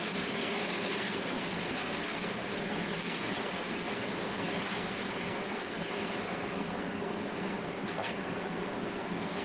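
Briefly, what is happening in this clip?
Dosa batter sizzling on a hot oiled iron tawa: a steady hiss that starts as the batter goes on and slowly eases off.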